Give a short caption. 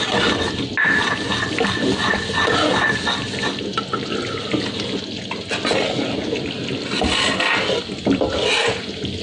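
A metal utensil stirring and scraping through the thick, simmering coconut-milk gravy of beef rendang in a metal pan, with irregular clinks and scrapes against the pan.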